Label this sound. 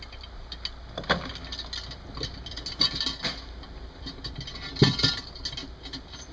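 boat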